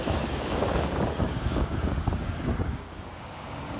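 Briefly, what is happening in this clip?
Freightliner Argosy cab-over diesel tractor hauling a loaded car-carrier trailer drives past, engine rumbling under the rattle of the trailer and its load.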